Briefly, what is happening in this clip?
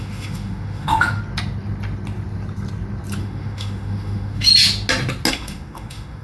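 Close-up eating sounds of a person eating with the hands: short wet mouth clicks and smacks while chewing.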